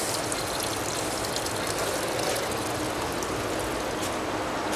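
Steady rushing background noise with a faint low hum and a few faint clicks.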